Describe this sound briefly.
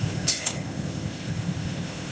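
A spatula stirring vegetables and chopped pumpkin greens in a frying pan.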